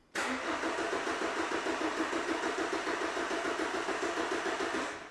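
2011 Ford Transit Connect's 1.8 TDCi four-cylinder diesel being cranked over on the starter motor with a steady rhythm for nearly five seconds without starting, then it stops. This is the crank no-start: the engine ECU registers no engine speed even though the crank sensor signal is good, which the mechanic takes for a faulty PCM.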